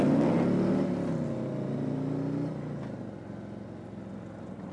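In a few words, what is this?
motorcycle engine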